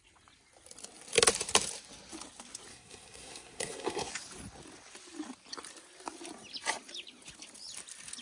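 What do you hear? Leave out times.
An African elephant browsing thorn branches right at the microphone: rustling and crackling of twigs as it handles and chews them.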